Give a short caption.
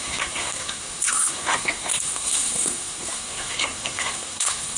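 Close-miked biting and chewing of a choux cream puff, with irregular sharp crunches of the pastry shell and mouth clicks.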